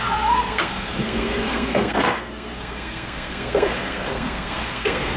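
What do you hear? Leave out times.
Chopped zucchini and squash sizzling in a hot metal pot while being stirred with a wooden spoon.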